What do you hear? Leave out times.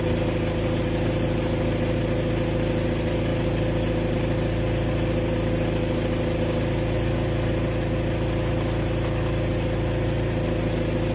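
Toyota 5K four-cylinder petrol forklift engine idling steadily.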